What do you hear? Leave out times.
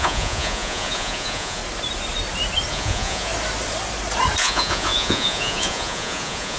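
Outdoor wetland ambience.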